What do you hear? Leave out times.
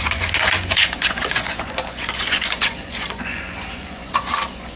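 Hands handling cardstock pieces and a clear plastic sheet on a craft mat.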